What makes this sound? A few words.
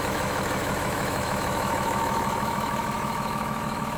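truck engine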